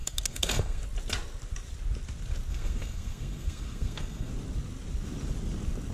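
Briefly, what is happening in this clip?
Mountain bike being ridden.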